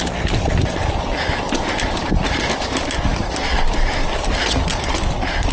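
Mountain bike riding over a rocky trail: frequent irregular clicks and knocks as the bike rattles over rock, over a steady low rumble.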